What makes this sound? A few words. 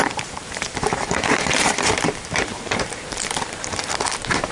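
packaging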